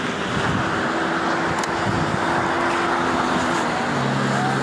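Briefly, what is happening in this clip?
Electric ALZRC Devil 380 RC helicopter spooling up on the ground.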